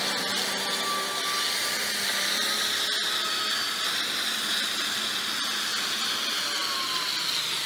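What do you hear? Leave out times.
Excavator running with a steady mechanical whine over a continuous hiss of water pouring from its clamshell grab.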